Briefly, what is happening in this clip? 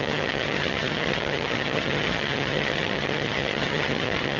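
Steady hiss of the transfer of a silent archival film, with no sound track: only tape and film noise, unchanged across the cut.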